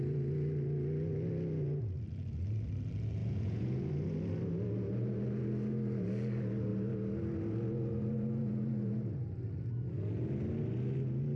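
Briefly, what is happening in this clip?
Demolition derby car engines revving up and down over and over, more than one engine at times, with short let-offs between bursts.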